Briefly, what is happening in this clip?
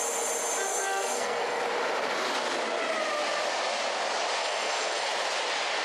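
Long freight train passing close at speed.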